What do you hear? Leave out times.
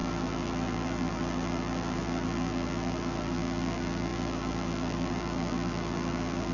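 Westinghouse WGen9500DF dual-fuel portable generator, a single-cylinder gasoline engine, running steadily with an even drone while carrying a heavy electrical load: a 4-ton central AC plus most of a house's circuits.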